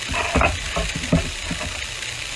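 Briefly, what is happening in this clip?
Clear acrylic cutting plates of a manual die-cutting machine being handled, lifted and set back against the machine's platform, giving a scattering of knocks and scrapes.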